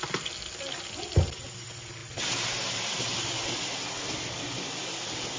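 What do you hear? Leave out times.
Kitchen tap running into a stainless steel sink as it fills with soapy water.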